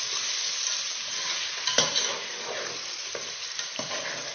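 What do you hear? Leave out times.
Raw chicken pieces sizzling in hot oil in a metal pot while a metal slotted spatula stirs and scrapes them, searing the meat until it turns white.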